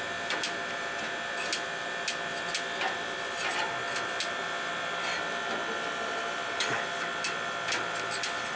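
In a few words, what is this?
machine hum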